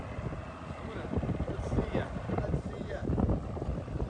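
Wind buffeting the microphone in uneven gusts, a dense low rumble with irregular thumps.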